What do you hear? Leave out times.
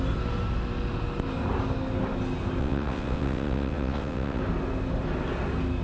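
Volvo EC235EL excavator running steadily at work: the diesel engine and hydraulic pump hum with a whine that shifts slightly in pitch as the hydraulics are worked, and a few faint knocks.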